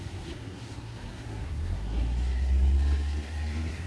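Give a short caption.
Road traffic: cars passing with a steady low rumble.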